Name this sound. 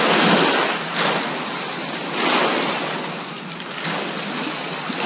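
waves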